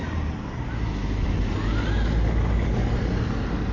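Street traffic: a motor vehicle passing, its low rumble swelling for a few seconds and then easing.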